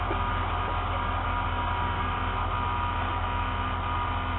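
A steady low electrical hum with light hiss and a faint steady tone above it, unchanging throughout.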